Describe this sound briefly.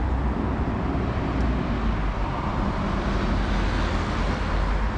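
Steady road traffic passing on a wide multi-lane boulevard: tyre hiss over low engine rumble, swelling a few times as nearer vehicles go by.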